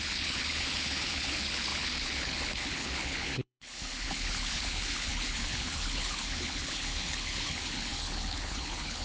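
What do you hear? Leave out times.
Water trickling in a thin sheet over the concrete steps of a small dam.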